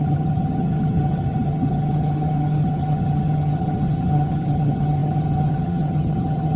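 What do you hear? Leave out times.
GE90 turbofan engines of a Boeing 777-200LR heard from inside the cabin after takeoff: a steady deep rumble with a steady whine over it.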